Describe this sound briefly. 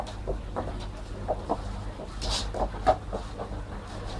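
A puppy playing tug with a toy, its claws ticking on a laminate floor.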